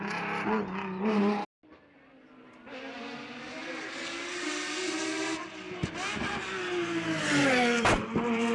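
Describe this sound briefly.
Open sports-prototype racing cars at full throttle on a hillclimb, each engine note climbing in pitch and dropping at every gear change, growing loud as the car passes close and fading away. Three separate passes, each cut off abruptly.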